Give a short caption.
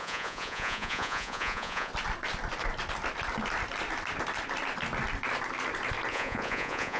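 Audience applauding.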